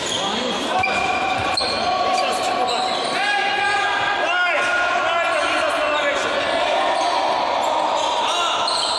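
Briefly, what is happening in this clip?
Handball game in a large, echoing sports hall: players' shouts and calls, the ball bouncing on the court, and three short, high referee's whistle blasts.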